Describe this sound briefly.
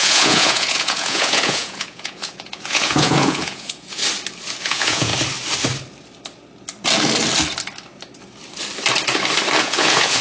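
Thin plastic grocery bags rustling and crinkling in irregular bursts as groceries are pulled out.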